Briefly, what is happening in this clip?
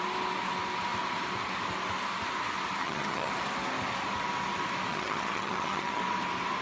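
Märklin model freight train, double-headed by two electric locomotives, running on metal track: a steady rolling noise from the wagons' wheels with a constant whine from the motors.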